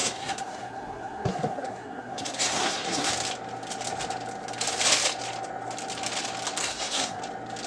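Crinkling and rustling of a foil anti-static bag as it is handled and opened and a printer drum unit is pulled out of it, in irregular bursts, the loudest about two and a half and five seconds in.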